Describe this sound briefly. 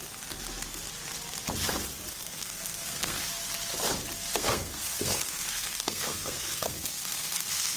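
Stir-fried noodles and vegetables sizzling steadily in a non-stick wok while a wooden spatula tosses them, with irregular scrapes and knocks of the spatula against the pan.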